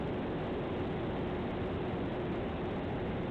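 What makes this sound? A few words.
wind noise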